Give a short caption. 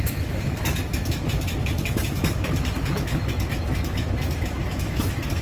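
Small vintage stationary gas engines running steadily. First a vertical single-cylinder engine belt-driving a feed grinder, with a loud, fast, even beat.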